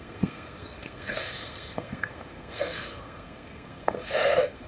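A person breathing through the nose close to the microphone: three soft breaths about a second and a half apart. Faint small clicks of eggshell being picked off fall between the breaths.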